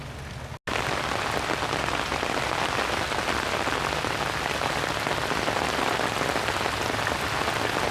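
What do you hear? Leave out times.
Rainwater running down a small hand-dug trench and spilling over a little waterfall, a steady splashing hiss.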